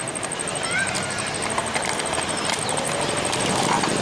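Outdoor ambience: a steady high-pitched pulsing buzz, a few short chirps about a second in, and scattered sharp clicks, the loudest near the three-second mark, over a low hum.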